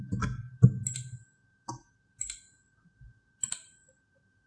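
Computer mouse clicking, about eight short, sharp clicks at irregular intervals, some with a soft thud under them.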